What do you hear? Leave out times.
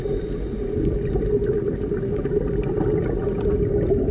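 Underwater, the steady drone of a boat's engine and propeller carried through the water, one held hum over a low rumble, with brief faint hissing now and then.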